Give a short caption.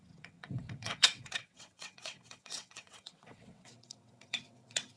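Small screws being turned into an antique Black & Decker drill's metal housing with a precision screwdriver: runs of rapid fine clicks, with quieter rubbing and handling of the housing in between.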